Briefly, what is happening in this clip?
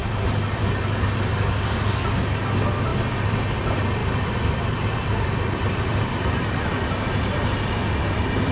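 An express train's passenger coaches rolling past, wheels clattering over rail joints.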